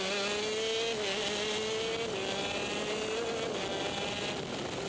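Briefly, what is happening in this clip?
TM K9C 125 cc two-stroke shifter kart engine running hard at high revs, heard from on board the kart.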